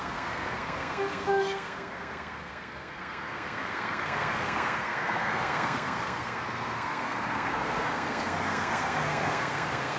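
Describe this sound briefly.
Steady highway traffic noise that swells and eases as vehicles pass.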